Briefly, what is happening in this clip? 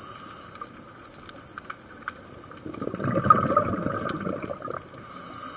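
A scuba diver breathing through a regulator underwater: a short high hiss on each inhalation.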